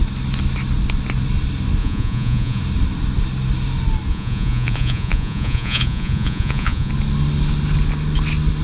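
Motorboat engine running steadily at speed, with wind buffeting the microphone and occasional short knocks.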